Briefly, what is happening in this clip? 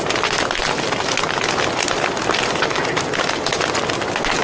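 Wood fire in a fireplace crackling, its logs burned down to glowing embers: irregular sharp pops and snaps over a soft hiss.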